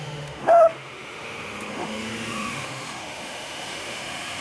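A beagle barks once, about a second in, over the steady running of a pickup truck's engine.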